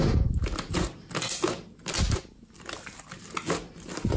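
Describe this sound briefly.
Hands kneading and squeezing a large mass of slime mixed with shaving foam, making wet squelching.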